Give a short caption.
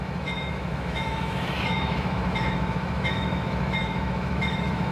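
Diesel locomotive running steadily with rail noise.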